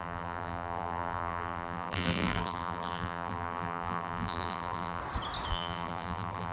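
Connemara pony moving under a rider on an arena surface, its hoofbeats over a steady background hiss. One short loud burst of noise comes about two seconds in.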